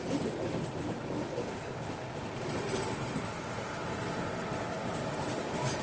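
Passenger train coach rolling along a station platform as the train pulls in: a steady rumble of wheels on the rails, with a few faint clicks. Heard from the coach's open doorway.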